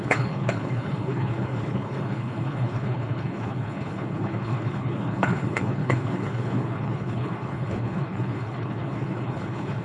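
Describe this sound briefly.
Metal kitchen tongs clinking now and then against oyster shells and a wire cooling rack, a handful of light clicks spread out over a steady low hum from the griddle's gas burners running on high.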